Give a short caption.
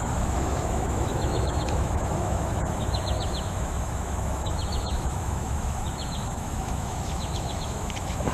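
A steady, high, shrill drone, like summer insects, runs over a low, even outdoor rush.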